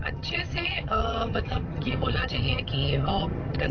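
A woman talking inside a moving car, over the steady low rumble of the car's cabin.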